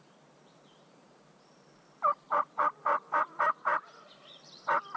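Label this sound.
wild turkey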